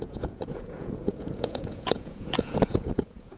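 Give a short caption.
A climber's boots and crampons crunching step by step up firm snow, a quick, irregular run of crunches and scuffs.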